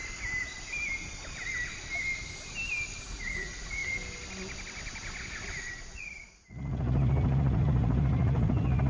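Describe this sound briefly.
Rainforest soundscape: birds calling in many short falling chirps over a steady hiss of insects.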